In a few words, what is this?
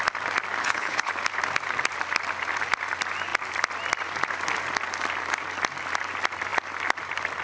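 crowd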